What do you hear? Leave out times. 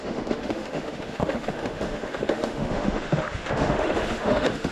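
Mountain bike descending a trail.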